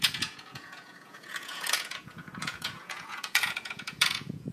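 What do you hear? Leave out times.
A marble clattering down a thin double-staircase marble run, dropping from step to step in a long string of sharp, irregular clicks and taps.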